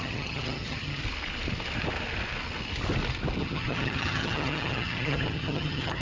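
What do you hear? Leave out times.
Wind buffeting the action-camera microphone as a mountain bike rides fast downhill on a dirt and gravel trail, with tyres crunching and the bike rattling over bumps.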